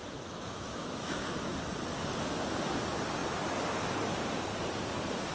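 Ocean surf breaking and washing up the sand. The rush swells about a second in and eases off near the end.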